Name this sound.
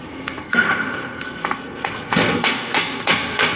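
wrench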